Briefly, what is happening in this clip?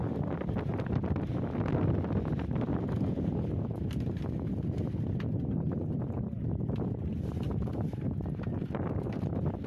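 Wind buffeting the microphone in a steady rough rumble, with scattered light clicks and knocks throughout.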